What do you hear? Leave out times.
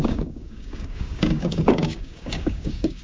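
Irregular knocks, taps and thumps against a kayak hull while a just-caught white bass is handled and unhooked.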